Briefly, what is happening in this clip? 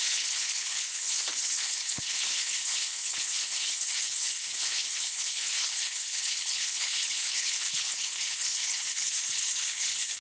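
Spine gourd pieces frying in hot oil in a kadai: a steady sizzling hiss with a few faint clicks.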